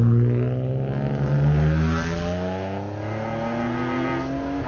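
Rally car engine accelerating hard, its note rising steadily for several seconds, then breaking suddenly near the end into a different pitch.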